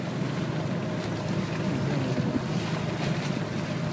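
Small boat's outboard motor running steadily at low speed, with water and wind noise over it.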